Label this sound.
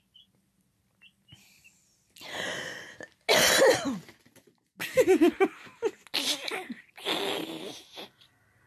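cough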